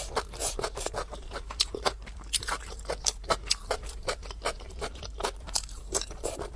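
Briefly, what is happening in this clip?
Close-miked eating: braised pork belly and enoki mushrooms being bitten and chewed, with many small crunches and sharp mouth clicks.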